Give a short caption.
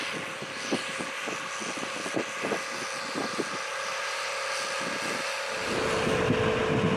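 New Holland T7060 tractor's diesel engine running as it pulls a slurry tanker and soil injector across the field. A steady drone that changes with each shot.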